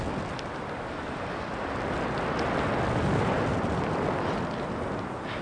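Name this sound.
wind noise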